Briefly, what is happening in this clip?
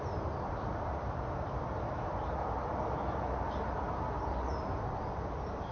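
A steady background rumble that swells and fades slowly, with faint, short bird chirps scattered throughout.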